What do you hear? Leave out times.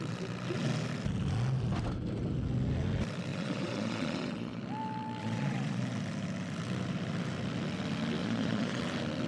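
Several front-wheel-drive demolition derby cars' engines running and revving at once, their pitches rising and falling over one another.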